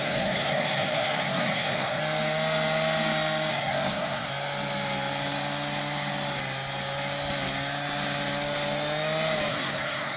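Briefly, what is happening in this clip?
Stihl petrol strimmer with a nylon line head running at high revs while cutting weeds and undergrowth. The engine note is steady, dipping slightly and recovering a few times as the line bites into the growth.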